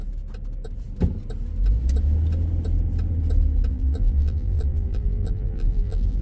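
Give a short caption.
Car cabin road noise: the engine and tyres give a steady low rumble.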